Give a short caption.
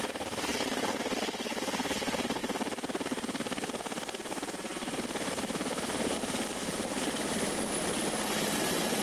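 Super Puma twin-turbine military helicopter running with rotors turning: a steady turbine whine over the dense rotor noise.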